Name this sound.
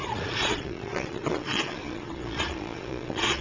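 squeaky toy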